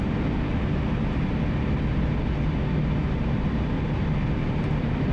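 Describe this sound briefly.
Electric local train on the JR Tokaido Main Line running at steady speed, heard from on board: a continuous low rumble of wheels and running gear with a faint steady hum.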